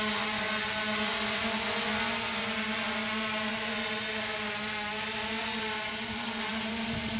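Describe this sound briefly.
3DR Solo quadcopter hovering, its motors and propellers giving a steady buzzing hum that wavers slightly in pitch.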